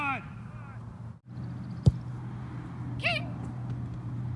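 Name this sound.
soccer ball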